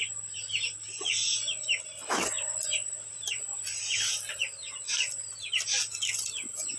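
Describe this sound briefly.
Birds and chickens: a steady run of many short, falling chirps with chickens clucking.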